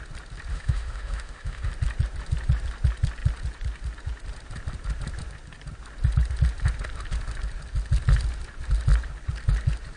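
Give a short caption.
Downhill mountain bike (Commencal Supreme 6) clattering down wet stone steps: repeated thuds and rattles as the wheels and suspension hit each step, over a low rumble.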